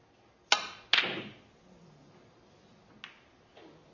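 Snooker shot: the cue tip clicks against the cue ball, then about half a second later the cue ball cracks into an object ball, which is the loudest sound. A faint single click of ball contact comes near the end.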